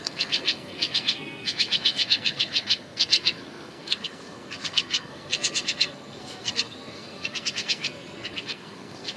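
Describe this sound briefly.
Baby myna begging for food with its beak open: fast runs of harsh chirps in short bursts, one burst after another.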